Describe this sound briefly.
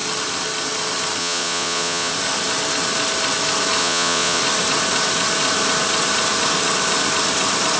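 Large band sawmill blade cutting a teak log with a loud, hissing rasp.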